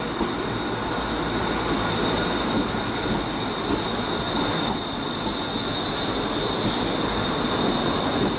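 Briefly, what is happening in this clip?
ScotRail Class 380 electric multiple unit pulling slowly into the platform, with steady motor hum and wheel rumble.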